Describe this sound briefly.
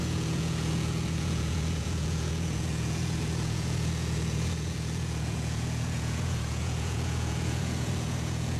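Steady drone of a light single-engine airplane's piston engine and propeller, heard inside the cabin in flight.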